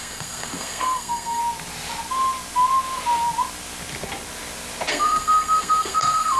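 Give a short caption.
A person whistling a slow tune in three phrases, holding notes that step up and down.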